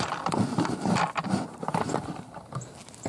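Footsteps walking through tall dry grass: an irregular run of rustles and crackles of stalks underfoot.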